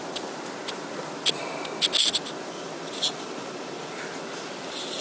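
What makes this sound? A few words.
handling noise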